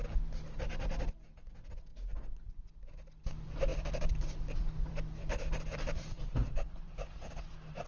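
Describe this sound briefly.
Graphite pencil scratching and shading on drawing paper, picked up close by a clip-on microphone: fast runs of short strokes.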